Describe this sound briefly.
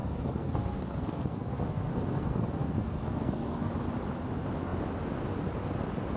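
Wind rushing over the microphone while riding a BMW R 1200 GS Adventure motorcycle at road speed. Underneath, the flat-twin boxer engine runs, and its note rises now and then with the throttle.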